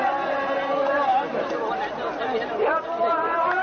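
Several men's voices at once, chanting in held and gliding notes mixed with talk.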